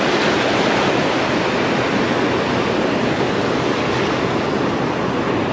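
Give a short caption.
Steady wash of ocean surf breaking on a beach, an even rushing noise with no distinct breaks.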